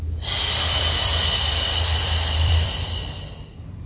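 A woman's long exhale, breathing out through the mouth on the effort of a Pilates chest lift as the head and chest curl up. It starts about half a second in and lasts about three seconds.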